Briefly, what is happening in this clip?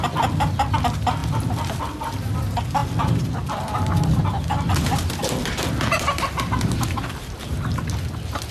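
Domestic chickens clucking in a mixed goat-and-poultry pen, with scattered small clicks and knocks and a low rumble underneath.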